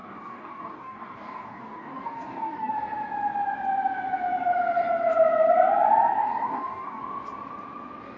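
Emergency vehicle siren wailing: one slow tone that falls for several seconds and then rises again, growing louder to a peak about five and a half seconds in and then fading, over steady street-traffic noise.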